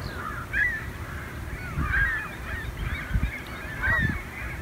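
Common goldeneye ducklings peeping over and over in short, high, up-and-down calls, over a low rumble. The sound cuts off abruptly just before the end.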